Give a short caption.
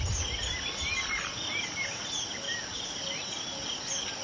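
A steady chorus of insects buzzing and chirping in the riverside bush.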